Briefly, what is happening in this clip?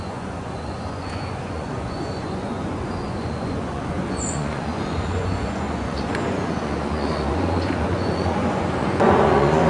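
Outdoor backyard ambience.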